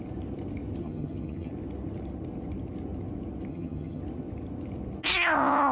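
A cat lapping water from a ceramic bowl, faint and steady, then near the end an adult cat's loud, drawn-out angry yowl that bends up and down in pitch: a warning at a pestering kitten.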